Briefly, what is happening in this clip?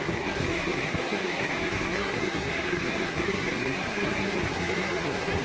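Steady mechanical hum with a few held low tones over a noise floor, unbroken throughout.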